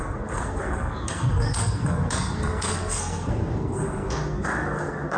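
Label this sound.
table tennis ball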